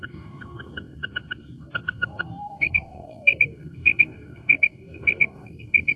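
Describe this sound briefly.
Female quail (batair) calling.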